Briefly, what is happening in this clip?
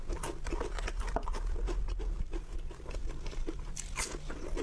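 Close-miked crunching and chewing of crisp layered wafer bars, a continuous crackle with several sharper crunches of fresh bites spread through.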